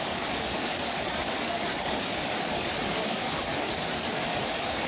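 Steady, even rush of a waterfall's falling water, starting after two brief dropouts right at the start.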